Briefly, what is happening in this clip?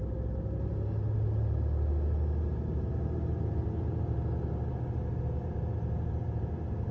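Isuzu Erga city bus (PDG-LV234N2) with its diesel engine under way.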